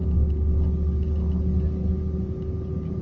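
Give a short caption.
Airbus A319 cabin noise while taxiing: a steady engine hum over a low rumble.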